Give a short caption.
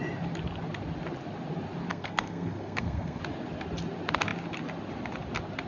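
Plastic Rubik's cube being turned by hand.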